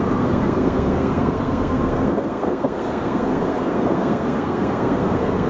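Steady noise of the large car ferry Tsukushi under way, heard from its top deck: the ship's engine and ventilation drone mixed with wind on the microphone.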